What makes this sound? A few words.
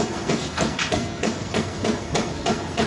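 clicking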